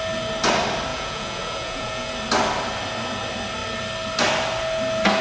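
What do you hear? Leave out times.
Hammer blows on metal.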